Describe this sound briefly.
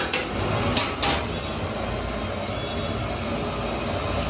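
Gas burner under a large aluminium cooking pot, running with a steady rushing noise.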